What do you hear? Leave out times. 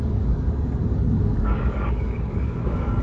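Sport motorcycle riding at expressway speed: steady wind rush over the bike and engine drone, heard from the bike itself.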